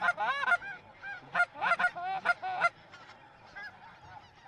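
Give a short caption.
Geese honking in quick runs of short calls.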